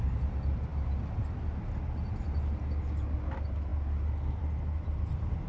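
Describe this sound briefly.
Heavy diesel machinery running.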